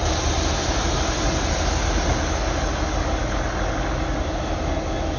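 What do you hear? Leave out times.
Diesel trains running in a station: a steady low engine rumble.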